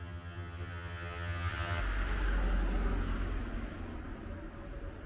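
A road vehicle passing on the street: its engine and tyre noise swells about one and a half seconds in and fades away again over the next few seconds.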